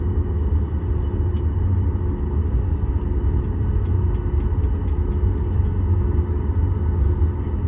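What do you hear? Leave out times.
Steady cabin noise inside a Boeing 737 MAX 8 taxiing after landing: a low rumble with a steady engine whine from its CFM LEAP-1B engines at idle.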